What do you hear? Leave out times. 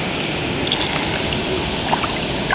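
Wind on the microphone and lake water lapping at the shoreline, a steady noise with a few faint clicks.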